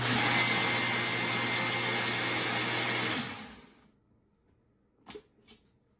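Ninja Professional blender running for about three seconds, blending ice with coffee, creamer and milk, then spinning down and stopping. A little later come two short clicks as the single-serve cup is taken hold of on the base.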